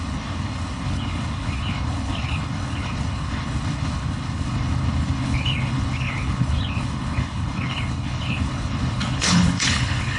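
A recurve bow being shot: a sharp snap as the string is released, followed less than half a second later by a second, slightly softer knock.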